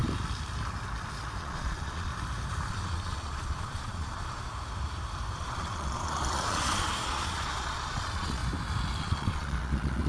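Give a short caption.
Steady low rumble of road noise and wind buffeting the microphone from a moving car on a wet, icy street.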